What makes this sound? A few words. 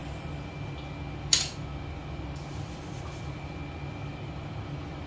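shock pump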